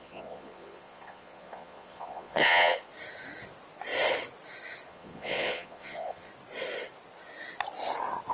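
A person's breath sounds close to the microphone: one loud sudden burst about two and a half seconds in, then a run of softer, wheezing breaths.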